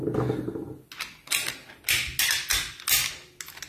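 A quick series of sharp metallic clicks and taps as chrome sockets and an extension bar are worked onto a torque wrench's square drive, the extension's detent being checked for a clean click-in.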